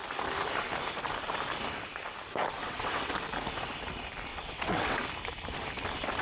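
Mountain bike on a dirt trail: tyres crunching over loose dirt and rock with a steady rattle and clicks, and a few sharp knocks, the loudest about two seconds in.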